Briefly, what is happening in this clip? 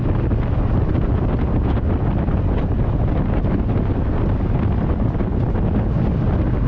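Heavy wind rushing over the microphone on a moving Yamaha V Star 1300 motorcycle, with the steady low hum of its V-twin engine underneath.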